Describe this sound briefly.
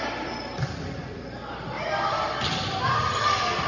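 Volleyball rally in a gym: the ball struck by players' hands and forearms.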